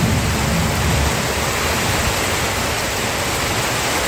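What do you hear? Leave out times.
Steady rain with thunder rumbling in slow rolls.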